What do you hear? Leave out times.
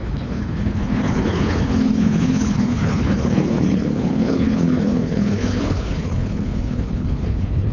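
A motorbike riding at speed.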